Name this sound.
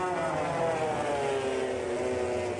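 racing motorcycle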